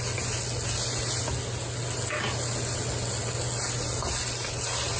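Sponge gourd and Chinese yam slices sizzling in a hot wok as a wooden spatula stirs and tosses them, with a few sharper knocks of the spatula against the wok.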